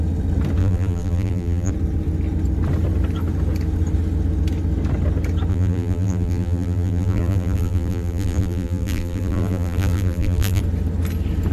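Car engine and road noise heard from inside the cab while driving, a steady low drone, with scattered light clicks and ticks throughout, thickest near the end.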